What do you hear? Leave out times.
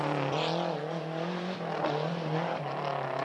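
Rally car engine revving hard under load.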